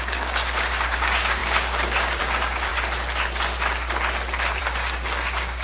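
Audience applauding: many people clapping together in a dense, steady round of applause at the close of a talk, over a low steady hum.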